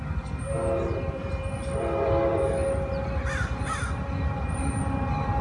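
Distant train horn sounding two blasts of about a second each as a train approaches, over a low rumble. A crow caws twice near the middle.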